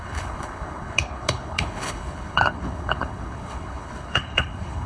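Camp cookware clinking: about eight sharp clinks in small groups, a few of them ringing briefly.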